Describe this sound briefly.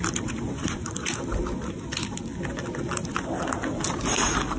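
Guinea pigs biting and chewing a raw broccoli floret held in a hand: faint, quick crunching clicks, irregular and continuous.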